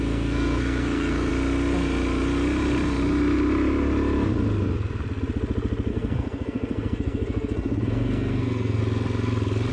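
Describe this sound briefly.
Suzuki DR-Z400SM's single-cylinder four-stroke engine running as the bike is ridden.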